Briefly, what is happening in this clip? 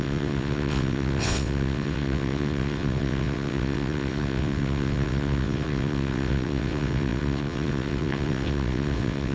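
Pan of sugar syrup boiling hard on a stove, a steady low rumbling hiss.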